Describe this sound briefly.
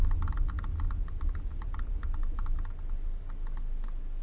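Suzuki Jimny driving over a dirt road: a heavy low rumble of engine and tyres with constant rapid clicking and rattling and a steady whine.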